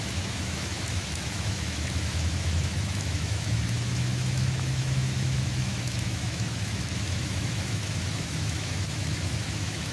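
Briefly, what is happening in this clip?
Steady rain falling, an even hiss of many drops.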